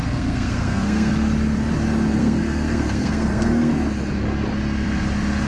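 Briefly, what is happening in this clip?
An ATV engine running under throttle across sand.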